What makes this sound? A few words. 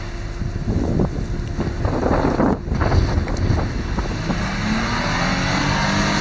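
car engine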